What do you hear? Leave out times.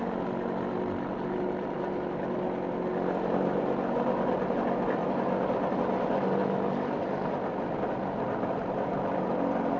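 Small motorcycle engine running steadily while riding.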